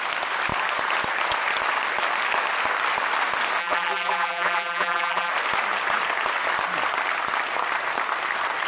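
Audience applauding, a dense, steady clapping louder than the talk around it.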